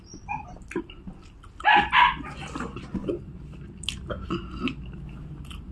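Two short, loud barks close together about one and a half seconds in, over faint chewing and the small wet sounds of rice and boiled pork being eaten by hand.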